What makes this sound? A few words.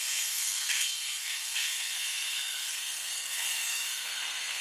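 train wheels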